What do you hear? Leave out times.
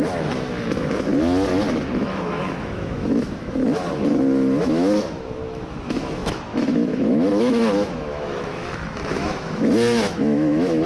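Off-road racing dirt bike engine revving up and down over and over as the rider accelerates and backs off, with scattered sharp knocks throughout.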